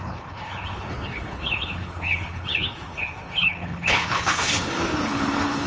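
A small bird chirps a quick series of short notes. About three and a half seconds in, a sudden rush of noise starts, and a steady low engine hum follows.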